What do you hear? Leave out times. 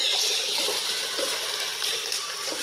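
Birds calling in the forest.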